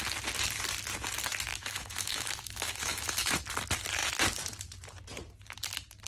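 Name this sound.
bubble wrap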